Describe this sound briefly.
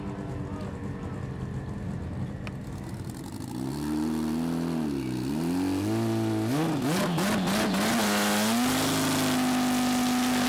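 Turbocharged Suzuki Hayabusa drag bike engine blipped several times.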